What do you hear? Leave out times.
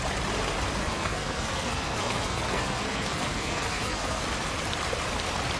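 Steady pattering and rushing of water falling onto a pool's surface, even and unbroken.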